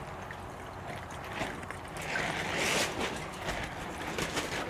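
Water running steadily through a magnet sluice, carrying fine tailings down over the magnetite, with a brief swell in the rush about three seconds in.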